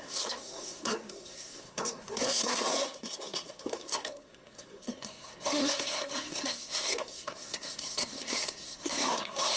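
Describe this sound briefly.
A metal spoon stirring and scraping in a cooking pot in irregular strokes, with pots and dishes clinking.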